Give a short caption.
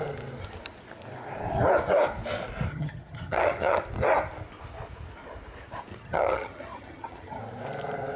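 Dogs barking in rough play.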